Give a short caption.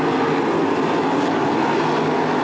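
A field of 305 sprint cars' small-block V8 engines racing around a dirt oval, their exhausts blending into one steady, unbroken drone.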